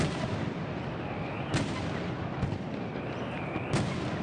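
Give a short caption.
Fireworks going off.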